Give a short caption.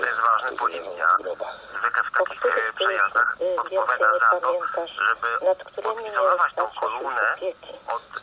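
Only speech: a voice talking continuously in short phrases, with no other sound.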